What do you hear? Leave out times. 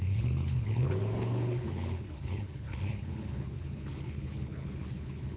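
Off-road vehicle engines.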